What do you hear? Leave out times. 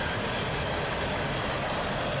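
Empty coal cars of a long freight train rolling past: a steady, loud rolling noise of steel wheels on rail.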